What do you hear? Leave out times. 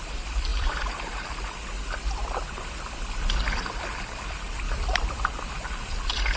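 Kayak paddle strokes in calm water.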